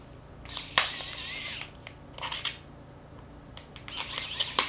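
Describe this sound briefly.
Thin metal pry tool scraping and prying at the casing of a small Sony MP3 player to open it.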